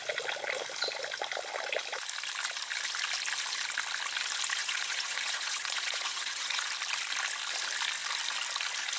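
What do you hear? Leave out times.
Water trickling and splashing steadily down a small artificial rock waterfall into a pond.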